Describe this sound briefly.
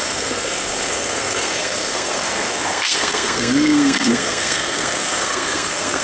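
Shallow river water running steadily over gravel.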